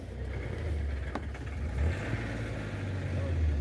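A vehicle engine idling nearby, a steady low rumble, with a single sharp click about one and a half seconds in.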